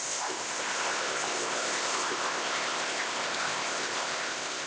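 River water rushing over rocks in rapids: a steady, full rush that begins to fade near the end.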